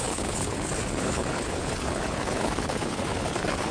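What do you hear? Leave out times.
Steady rush of car tyres on a wet road mixed with wind noise, heard from a moving car.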